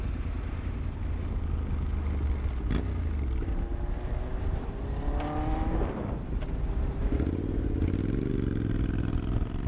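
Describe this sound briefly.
Honda CTX700N's 670 cc parallel-twin engine through a Radiant Cycles Shorty GP slip-on exhaust, pulling away from a stop and accelerating up through the gears, its pitch climbing in several runs.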